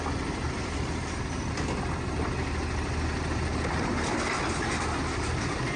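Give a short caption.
Diesel engine of a Mack automated side-loader garbage truck running while its hydraulic arm handles a recycling bin.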